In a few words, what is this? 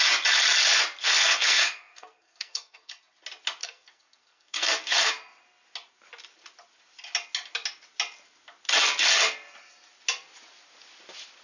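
drill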